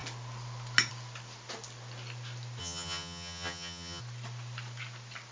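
Metal knife and fork clinking and scraping against a ceramic plate while food is cut and picked up: two sharp clinks about a second apart near the start, then lighter taps and scrapes, over a steady low hum.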